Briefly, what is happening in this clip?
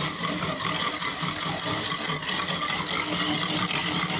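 Wire whisk beating a thin yogurt dressing in a bowl: a rapid, even run of clicking and scraping strokes as the wires strike the sides.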